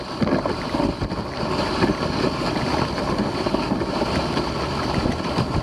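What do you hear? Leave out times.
A dog sled moving along a trail: a steady rushing hiss of travel, with wind on the microphone and scattered sharp clicks and knocks throughout.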